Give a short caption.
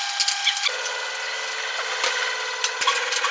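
Power drill motor running in long steady stretches, its whine shifting pitch a few times, as screws are driven into the wooden frame of a folding drying rack.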